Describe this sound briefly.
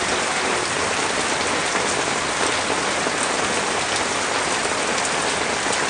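Heavy rain falling steadily on corrugated metal roofing: a dense, even patter of drops.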